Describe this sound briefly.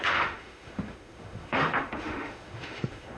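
Red plastic trays and metal wire racks of a two-tier dish drainer knocking and clattering against each other and the wooden tabletop as they are handled and fitted together. Several separate clatters.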